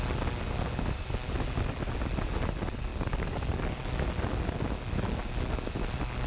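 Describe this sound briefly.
Camera drone's electric motors and propellers, heard from the aircraft itself: a loud, steady rushing noise with a faint high whine.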